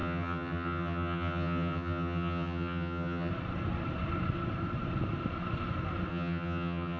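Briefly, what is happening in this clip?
Steady diesel engine drone of a harbour tug and a large container ship passing close by, a low rumble with a steady high whine on top, growing gradually louder as the vessels come nearer.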